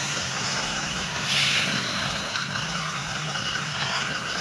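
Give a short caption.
Tipper dump truck's diesel engine running steadily with the body raised, dumping a load of sand.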